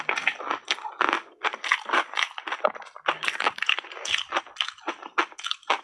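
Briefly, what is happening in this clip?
Close-miked crunching and chewing of frozen layered ice with berries, matcha and milk: dense crackling bites that break off in short pauses between mouthfuls.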